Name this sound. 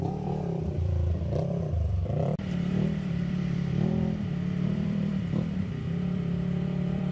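UTV engine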